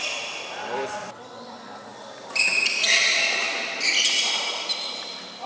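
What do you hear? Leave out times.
Doubles badminton rallies in a large hall: rackets hitting the shuttlecock with sharp strikes, shoes squeaking high on the court mat, and players' shouts between points.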